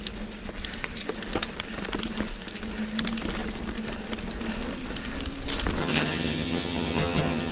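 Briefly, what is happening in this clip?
Mountain bike being ridden along a wooden plank boardwalk: a steady hum from the knobby tyres rolling, with scattered knocks and rattles as the wheels and bike cross the planks. Wind rumbles on the microphone throughout.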